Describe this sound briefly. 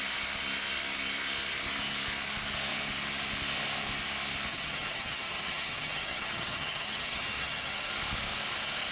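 Bosch brushless impact driver hammering without a break as it drives a 4-inch hex-head screw through a socket into a log round. It is struggling under the load.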